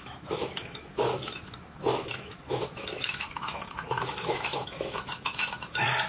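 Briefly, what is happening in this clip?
Eating utensils tapping and clinking against bowls and dishes during a meal, in irregular short clicks.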